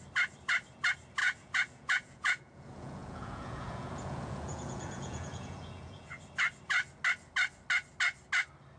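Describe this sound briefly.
Turkey yelps on a slate friction call, imitating an excited hen.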